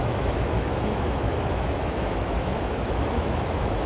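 Steady rushing noise of the River Wye in flood, heaviest in the low end, with a few short faint high chirps about two seconds in.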